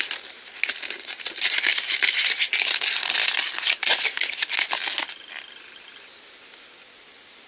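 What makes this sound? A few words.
paper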